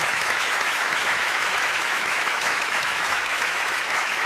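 An audience applauding: dense, steady clapping from a large room of people.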